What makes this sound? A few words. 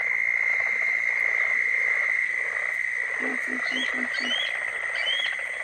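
bald eagle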